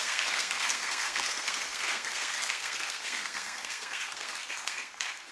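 Audience applauding after a talk, a dense steady clapping that eases off a little near the end.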